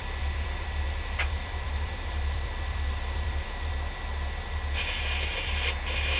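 Fire truck's diesel engine idling, a steady low rumble heard inside the cab. A single click about a second in, and a hiss near the end.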